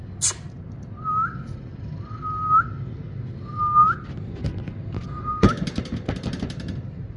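Eastern rosella whistling four times, a second or so apart, each note a steady whistle that flicks upward at the end. About five and a half seconds in, a sharp knock followed by a second of rattling.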